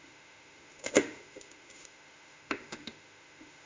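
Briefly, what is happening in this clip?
Garlic clove being peeled by hand, its papery skin giving faint crackles and small ticks.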